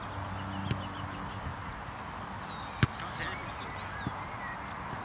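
A football kicked on grass: one sharp thud about three seconds in, the loudest sound, with a smaller knock about a second in. Birds chirp in the background.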